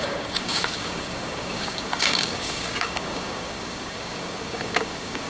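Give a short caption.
Origami paper spinning top spinning on a hardwood floor: faint steady room hiss with scattered light taps and clicks.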